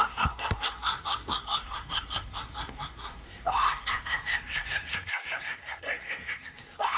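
A woman laughing hard: fast, rhythmic runs of ha-ha-ha pulses, broken by a brief gap a little after the middle and starting up again loudly near the end.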